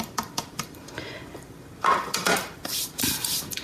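Handling noise at a craft table: light clicks and taps of supplies being moved and set down, with two louder knocks about two seconds in as the embossing powder tray and powder jar go down on the desk.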